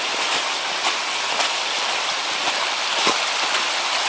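Steady rushing of river water over a small waterfall cascade, with a few soft crunching footsteps in deep snow, the clearest about three seconds in.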